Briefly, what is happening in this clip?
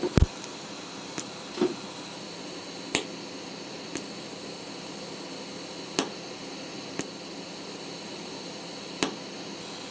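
Steady hiss from a TIG welder set to spot/stitch mode.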